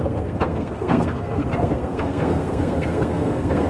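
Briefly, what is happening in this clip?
Narrow-gauge steam locomotive and its open carriage running along the line, heard from right behind the engine: a steady rumble with scattered clicks and knocks.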